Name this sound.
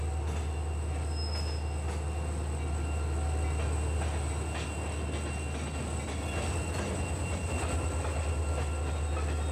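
diesel locomotive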